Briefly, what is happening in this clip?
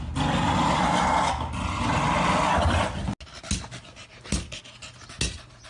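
A dog panting hard in a dense, breathy rush.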